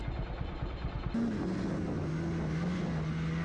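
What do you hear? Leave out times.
Snowmobile engine running while riding, its note rising and falling with the throttle. Before that, a cut brings a short stretch of engine noise from the sleds.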